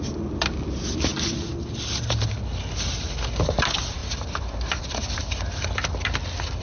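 Small clicks and rustles of a gloved hand handling a brake vacuum hose and its plastic quick-connect fitting, with one sharper click about three and a half seconds in, over a steady low hum.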